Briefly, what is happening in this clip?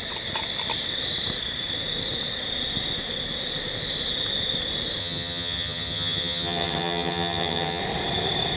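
Steady night chorus of insects in the woods, a continuous high-pitched trill.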